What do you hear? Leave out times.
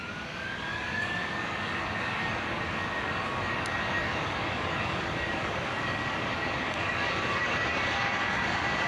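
Large jet aircraft's turbofan engines spooling up to takeoff power.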